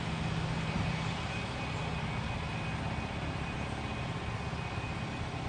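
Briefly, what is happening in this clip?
Cessna 750 Citation X's twin Rolls-Royce AE 3007 turbofans running at taxi power as the business jet taxis: a steady jet rumble and hiss with a thin whine over it.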